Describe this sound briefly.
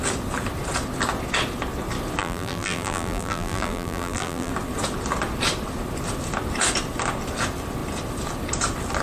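Biting and chewing corn kernels off a boiled corn on the cob: a string of sharp, irregular crunching clicks as the kernels pop off the cob.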